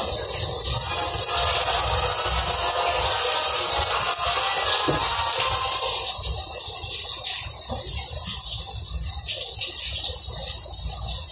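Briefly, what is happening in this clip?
Pan of fish-soup broth boiling on a gas hob.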